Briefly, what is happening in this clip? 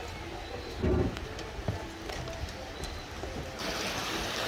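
Footsteps of a person and a leashed dog going down wooden steps.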